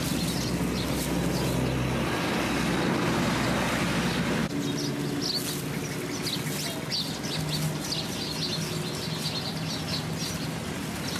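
Steady busy street-market noise with passing vehicle traffic. The sound changes abruptly about four and a half seconds in, and short high chirps follow.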